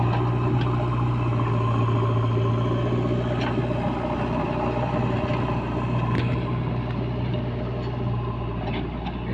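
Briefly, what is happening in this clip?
A JCB backhoe loader's diesel engine running steadily as the machine works the ground, with a few faint clicks over the drone.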